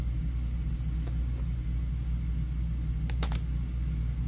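Steady low electrical hum, with a brief crinkle of a foil trading-card pack being handled and set down about three and a half seconds in.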